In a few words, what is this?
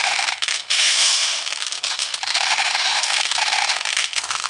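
dried beans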